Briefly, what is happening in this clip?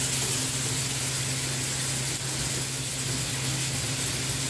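Chicken pieces sizzling in oil in a frying pan, turned now and then with a fork against the pan, over a steady low hum.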